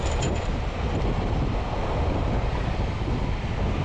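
Wind buffeting the microphone over choppy water slapping around a small boat, a steady rough rumble, with a few light clicks about half a second in.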